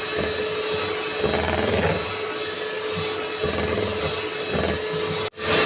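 Electric hand mixer whirring steadily as its beaters cream butter in a plastic bowl. The sound cuts out for an instant about five and a half seconds in and comes back louder.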